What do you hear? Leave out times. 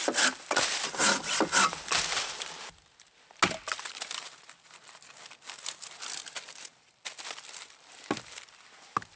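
Dry wood being broken and split by hand.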